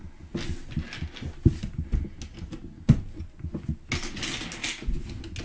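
Plastic Lego pieces clicking and clattering as they are handled and fitted together, with a few sharper clicks and a brief rustle about four seconds in.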